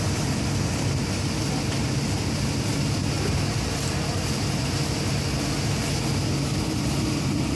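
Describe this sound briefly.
Steady rushing splash of a park fountain's vertical water jet falling into its basin, with a low steady hum underneath.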